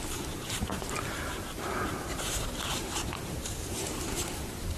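Chinagraph (wax grease) pencil drawing faintly through a road-marking stencil, with a few light clicks.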